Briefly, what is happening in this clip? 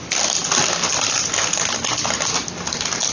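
Plastic packet of roasted seaweed snack crinkling as it is handled and pulled open.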